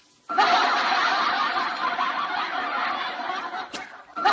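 Loud, dense laughter that starts about half a second in, breaks off briefly near the end, then starts again.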